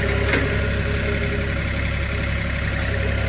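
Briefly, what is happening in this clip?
John Deere 3032E compact tractor's three-cylinder diesel engine running steadily as it drives with the loader grapple.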